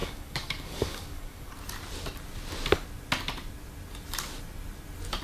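Typing on a computer keyboard: scattered, irregular keystrokes, one or two a second, with one louder clack about halfway through.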